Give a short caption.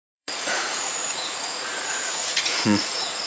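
Insects trilling steadily in garden vegetation, starting after a moment of silence.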